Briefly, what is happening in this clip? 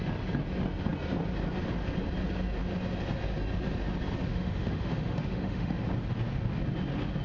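Freight train cars (tank cars and coal gondolas) rolling steadily past close by: a continuous rumble of steel wheels on rail with rapid clicking as the wheels cross the rail joints.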